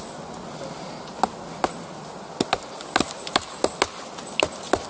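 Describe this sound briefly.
A wooden baton repeatedly striking the spine of a Fallkniven Idun knife to split wood on a chopping stump.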